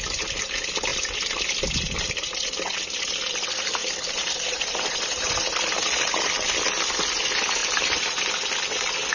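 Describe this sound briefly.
Pieces of para fish deep-frying in hot oil in a metal wok, a steady sizzle full of fine crackles.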